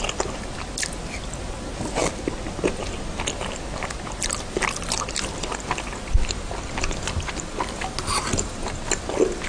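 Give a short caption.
Close-miked chewing of rosé-sauce seafood pasta with Chinese glass noodles: a steady run of wet, sticky mouth clicks and smacks.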